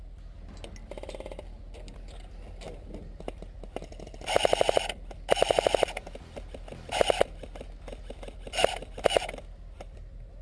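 Airsoft electric rifle firing on full auto: five short rapid bursts of clicking shots starting about four and a half seconds in, the last two close together.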